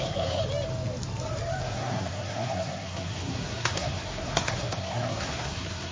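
Domestic pigeons cooing in repeated wavering calls while the flock pecks grain off a dirt floor, with a few sharp clicks of beaks striking the ground.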